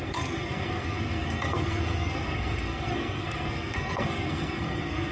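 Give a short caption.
Wooden spoon stirring spaghetti in a stainless steel pot of boiling water.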